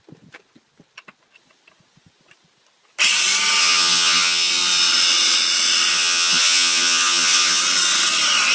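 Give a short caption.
Angle grinder with a cutting disc cutting into the steel centre of a riding-mower wheel around the hub: a loud, steady grinding screech.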